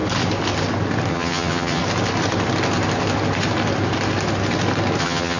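Plastic flour packet crinkling with many small rapid rustles and clicks as wheat flour is shaken from it into a steel bowl, over a steady low hum.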